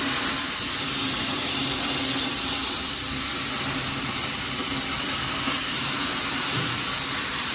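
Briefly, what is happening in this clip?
CNC gantry plasma cutting torch cutting through metal plate: a steady hiss of the plasma arc and its gas jet.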